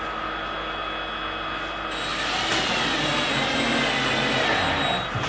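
Cordless drill driving screws into the plywood deck of a stitch-and-glue kayak. The motor whine gets louder about two seconds in, falls slowly in pitch, and stops shortly before the end.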